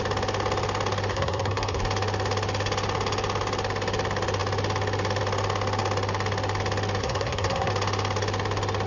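Cine film projector running: a fast, even mechanical clatter of the film transport over a steady motor hum.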